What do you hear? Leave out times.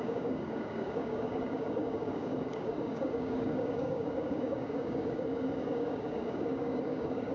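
JR West 227 series electric multiple unit running at a steady speed, heard from inside the cab: a constant rumble of wheels on rail with several steady humming tones over it and a couple of faint clicks.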